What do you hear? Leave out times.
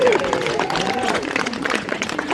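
A small crowd applauding.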